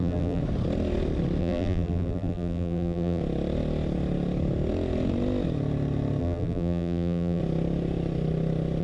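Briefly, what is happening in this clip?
Off-road vehicle engine running and revving up and down repeatedly.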